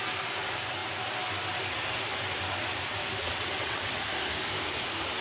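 Steady running noise of an industrial microwave drying and sterilizing tunnel machine, an even mechanical whirr with a low hum underneath.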